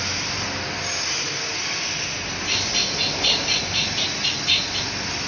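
Steady whir with a high whine from the PRIMO Medis-100 hospital delivery robot's drive as it rolls along a tiled corridor. About two and a half seconds in, a quick, even run of about nine short high-pitched chirps lasts some two seconds.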